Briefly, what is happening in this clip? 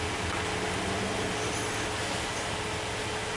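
Homemade single-coil DC motor running: the enamelled copper wire coil spinning, its bare axle ends rattling and scraping steadily in the bent-wire supports as they make and break contact.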